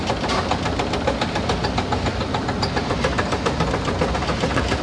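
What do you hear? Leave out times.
Loud, steady din of bakery machinery running.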